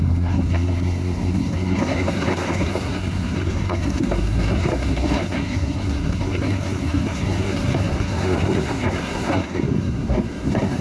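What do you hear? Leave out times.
Heavy diesel machinery running steadily, with repeated sharp knocks and clatter of rock being tipped and pushed.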